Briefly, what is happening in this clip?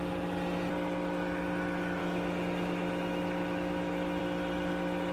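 Frick circular sawmill running steadily: a constant mechanical hum made of several held tones.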